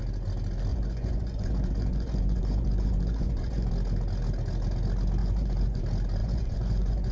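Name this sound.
car exhaust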